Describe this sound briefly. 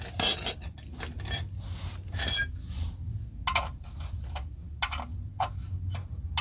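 Metal spanners clinking on the concrete and against the 14 mm steel sump plug as it is worked by hand. Scattered sharp clinks with a short ring.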